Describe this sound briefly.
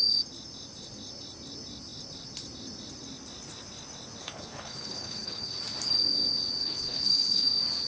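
Crickets chirping.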